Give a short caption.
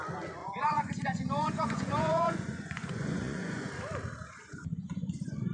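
Onlookers' voices talking and calling out.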